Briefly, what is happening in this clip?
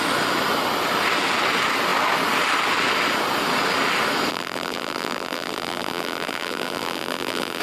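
Handheld gas torch burning with a steady hiss, its blue flame heating a steel reciprocating saw blade for heat treating.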